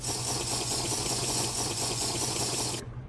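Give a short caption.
Two long slurps through a drinking straw from a large plastic fountain-drink cup, a hissing, gurgling draw of air and liquid.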